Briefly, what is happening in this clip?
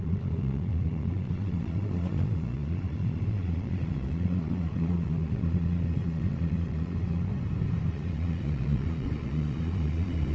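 Wagons of a long freight train rolling past: a steady rumble of steel wheels on rails.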